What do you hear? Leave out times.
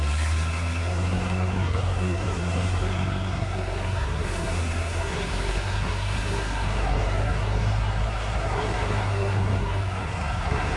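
Tourist boat's engine running steadily under way, a loud, deep, unbroken drone.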